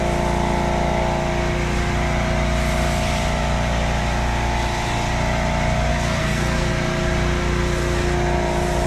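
Pressure washer running steadily while a foam cannon on its wand sprays soap with a constant hiss. The motor's pitch dips slightly a couple of times.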